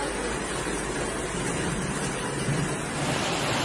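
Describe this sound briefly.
Floodwater rushing and heavy rain falling: a steady noisy rush of water.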